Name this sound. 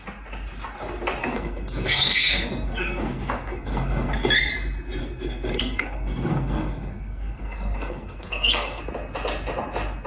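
lovebird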